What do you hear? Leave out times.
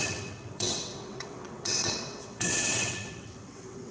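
Hammer striking a steel punch to drive the rear axle bearing out of a Massey Ferguson 135 axle housing.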